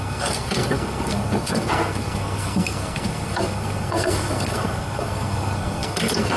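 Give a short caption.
Scattered metallic knocks and clinks as a Snapper riding mower's hydrostatic transaxle, rear wheels still mounted, is rocked and rolled out from under the mower frame.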